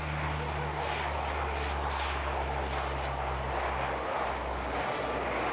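Lockheed C-130 Hercules's four turboprop engines and propellers making a deep, steady drone as the transport flies a low pass; a higher tone in the drone drops away about four seconds in.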